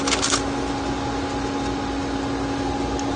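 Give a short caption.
A few short crinkles and clicks of parchment paper and a knife as a knife is pushed into a freshly baked loaf in a parchment-lined cast-iron skillet, to test whether the bread is done. Under them runs a steady low hum.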